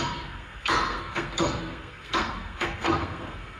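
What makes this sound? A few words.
hydraulic press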